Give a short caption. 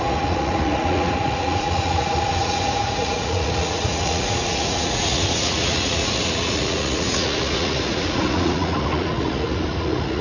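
N700-series Shinkansen bullet train slowing as it pulls in along the platform: steady rushing rail and air noise with a whine.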